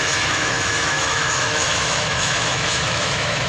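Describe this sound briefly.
Airbus A320's twin IAE V2500 turbofans at takeoff power through the takeoff roll, liftoff and climb-out.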